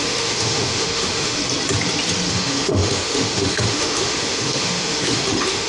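Wire whisk beating eggs in a ceramic bowl: soft liquid swishing with light clicks of the wires against the bowl, and one louder knock about two and a half seconds in.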